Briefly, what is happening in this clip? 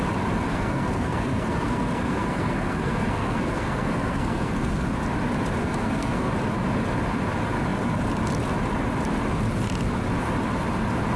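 Steady engine and tyre road noise inside the cabin of a moving 2006 Opel Astra Coupe.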